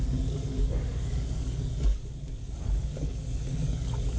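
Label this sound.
tap water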